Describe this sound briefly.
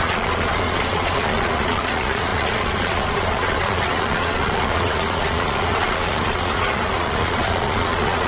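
Diesel engine of a tracked piling rig running steadily, with a constant mechanical drone.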